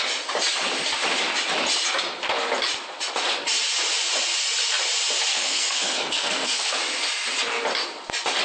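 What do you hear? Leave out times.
Shin Heung SHPF-400 pneumatic punching and wire-binding machine running: a steady hiss of compressed air with many sharp clacks and knocks from its air cylinders and punch.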